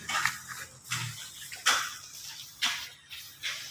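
Rubber mallet tapping a freshly laid ceramic floor tile to bed it level in the mortar: about five light taps, roughly one a second.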